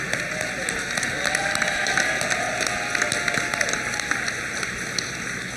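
Audience applauding.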